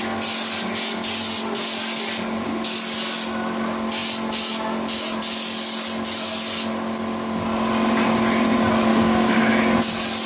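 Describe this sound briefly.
Compressed-air bedliner applicator gun spraying U-Pol Raptor coating from its screw-on bottle, hissing in repeated bursts. Most are short.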